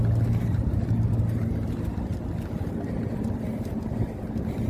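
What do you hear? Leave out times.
Wind rushing over the microphone of a phone carried on a moving bicycle, over a steady low rumble of motor traffic.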